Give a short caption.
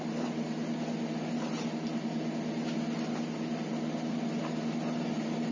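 A steady motor hum runs throughout.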